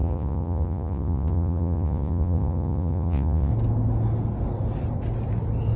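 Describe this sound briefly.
Insects trilling continuously in one high, steady pitch, faint, over a low steady hum, with a few soft ticks.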